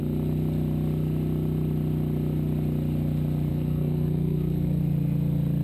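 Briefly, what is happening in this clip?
850 H.O. ATV engine running steadily at a fairly even pitch, with small rises and dips in revs, as the quad rides through a shallow rocky river with water splashing around its wheels.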